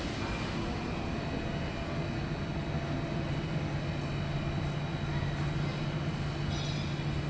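Steady mechanical hum of refrigeration and ventilation machinery, with several held tones over an even rumble; the low hum grows stronger about two seconds in.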